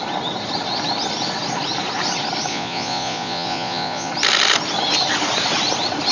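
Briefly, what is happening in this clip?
Many small birds chirping in quick, overlapping high notes without a break, over a faint steady hum.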